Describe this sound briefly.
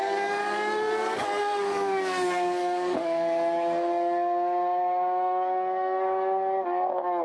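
The BMW S1000RR inline-four motorcycle engine of a Fiat 500 hillclimb car running hard at high revs under full throttle.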